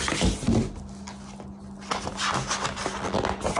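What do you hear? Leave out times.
Paper pages of a picture book rustling and flapping as the book is handled and a page is turned.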